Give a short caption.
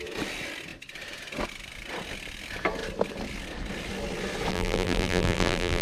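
Mountain bike running down a steep, rough dirt trail.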